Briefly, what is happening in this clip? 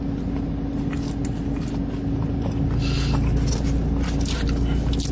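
Someone chewing and eating pepperoni pizza close to the microphone, with scattered sharp clicks and scrapes from handling the cardboard pizza box, over a steady low hum.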